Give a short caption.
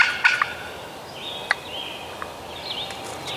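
Wild turkey clucking.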